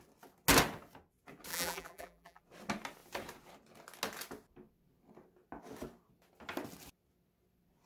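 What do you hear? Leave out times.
Kraft paper takeaway bag crinkling and rustling as it is unpacked.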